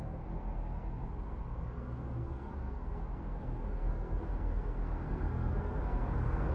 Brussels, Rue de Lausanne in a tube, kind of 20 cm diameter from a construction site.